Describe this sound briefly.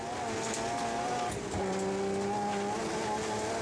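BMW M3 rally car's engine heard from inside the cabin at full stage pace, its pitch repeatedly climbing under throttle and dropping through gear changes, over the noise of the tyres on snow and gravel.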